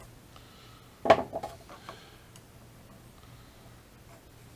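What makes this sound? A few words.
hobby saw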